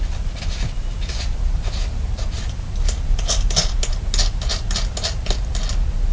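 Gloved fingers twisting loose the knob that holds a gasoline chainsaw's air filter cover: a run of small scratchy clicks and ticks, thickest about halfway through.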